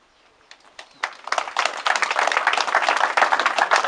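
A small crowd applauding: a few scattered claps about a second in, quickly building into dense, steady applause.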